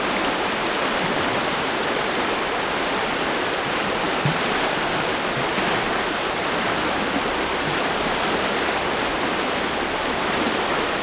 Sound effects > Natural elements and explosions
250710 20h21 Esperaza Bridge D46 Upstream MKE600
Subject : Recording the river from the D46 bridge. Looking upstream. Sennheiser MKE600 with stock windcover P48, no filter. Weather : Processing : Trimmed in Audacity.
11260, 2025, Aude, FR-AV2, Hypercardioid, July, MKE600, river, Shotgun-mic, Shotgun-microphone, Upstream, water